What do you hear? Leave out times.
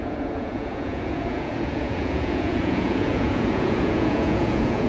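DB class 143 electric locomotive and double-deck passenger coaches running along the platform at close range, a steady rolling rumble that slowly builds.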